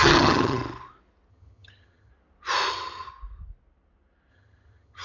Sound effects > Human sounds and actions
Male annoyance impatience sigh